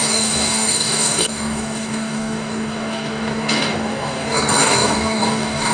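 Lathe turning a car brake disc: the cutting tool shaves the spinning cast-iron face with a high whine and clinking chips, over the steady hum of the lathe. The high whine falls away about a second in and comes back about three seconds later.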